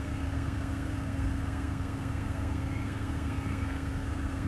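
Steady low hum over a faint even hiss: constant background noise with no events.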